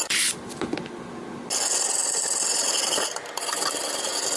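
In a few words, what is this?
knife sharpener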